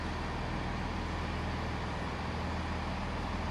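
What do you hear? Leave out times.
Class 165 diesel multiple unit 165130 running in and standing at the platform with its underfloor diesel engines running, a steady low hum.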